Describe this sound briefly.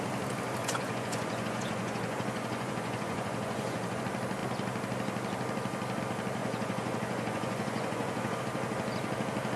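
A steady, even engine drone, like a motor idling, with a couple of brief faint clicks.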